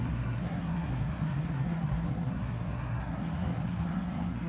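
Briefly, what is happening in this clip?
Engines and tyres of a line of Jeep Wranglers driving through a roundabout, growing louder as they come close.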